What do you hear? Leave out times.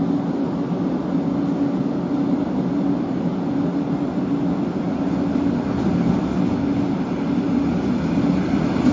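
Metronom double-deck push-pull train rolling into the platform at low speed, led by its cab car, with a steady hum under the running noise.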